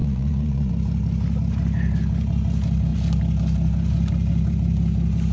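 Off-road 4x4's engine running steadily close by, a low even drone with no revving.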